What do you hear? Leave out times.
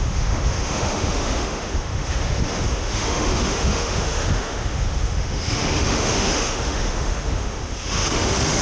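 Small waves breaking and washing up a pebble beach.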